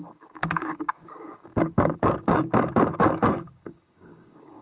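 Underwater bubbling and gurgling picked up by the camera. It grows into a quick run of strong gurgles, about four a second, for a second and a half, then dies away.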